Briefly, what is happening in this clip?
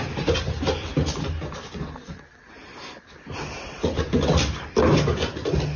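A German Shepherd and a Bernedoodle puppy playing on a wooden deck: paws scrabbling and claws clicking on the boards, with scuffling and dog noises.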